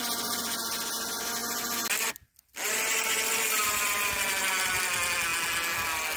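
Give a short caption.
Harbor Freight 2500 lb electric winch motor whining steadily as it reels in cable under load, hauling a deer carcass up out of a stream.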